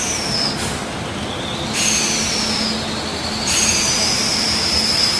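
Passenger express train's coaches rolling slowly along the platform as the train pulls out, wheels squealing in high thin tones that slide down in pitch, break off and return, with the steady rumble of the running gear underneath.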